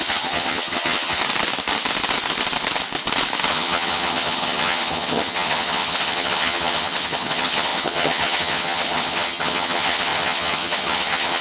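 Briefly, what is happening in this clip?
Ground fountain fireworks spraying sparks with a dense hiss and rapid crackling.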